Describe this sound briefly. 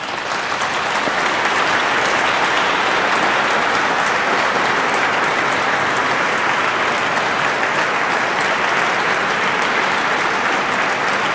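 Audience applauding.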